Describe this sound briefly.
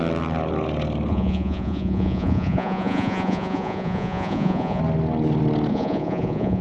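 Twin-engine piston propeller airplane flying past in an aerobatic display.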